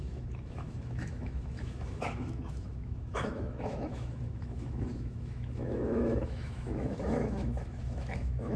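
French bulldog puppies play-fighting: small growls and grunts in short spells, starting about a third of the way in and loudest around the middle, with scuffling and light clicks of paws and bodies on the puppy pads.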